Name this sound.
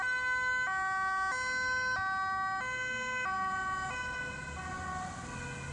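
siren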